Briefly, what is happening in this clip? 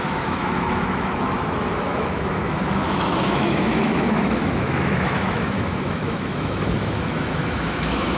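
City road traffic: cars and buses passing, engines running and tyres on the road.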